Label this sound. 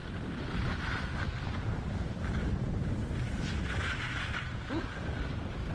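wind noise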